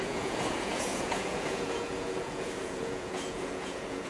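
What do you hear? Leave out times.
R62A subway train pulling into an elevated station and braking to a stop. It grows louder as it approaches.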